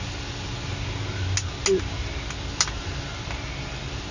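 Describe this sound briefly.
Sparse light metallic clicks and taps of hand tools on the rocker arms and tappet adjusting screws of a Mitsubishi 4D56 diesel engine's valve gear during valve clearance adjustment.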